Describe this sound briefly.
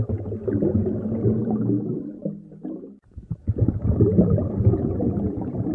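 Scuba diver breathing through a regulator underwater.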